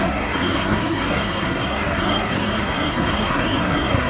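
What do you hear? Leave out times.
3D printer at work.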